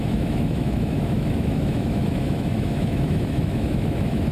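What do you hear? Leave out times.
Mosquito NRG powered hang-glider harness motor and propeller running steadily in flight.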